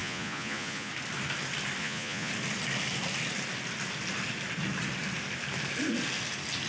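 Steady rain falling, with scattered louder drips landing close by and a brief low sound about two-thirds of the way through.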